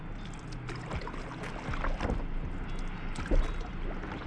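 Stand-up paddle board being paddled on a lake: paddle strokes pulling through the water with splashes and drips, and water lapping against the board, over a low rumble.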